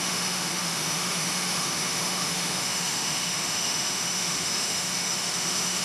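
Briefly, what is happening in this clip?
F/A-18 Hornet jet engines running on the ground: a steady high whine made of several held tones over a low hum.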